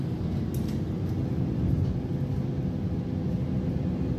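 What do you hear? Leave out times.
Inside a moving gas-engined (CNG) bus.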